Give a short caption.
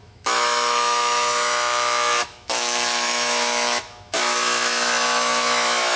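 Handheld electric paint sprayer buzzing steadily as it sprays.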